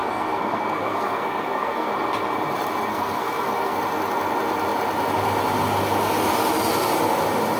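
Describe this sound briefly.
Manual lathe running steadily while a cutting tool bores the inside of a spinning nylon bearing housing.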